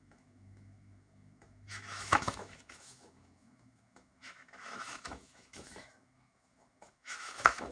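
Photo book pages being turned by hand: three paper rustles, about two, five and seven and a half seconds in, the first and last ending in a sharp flap.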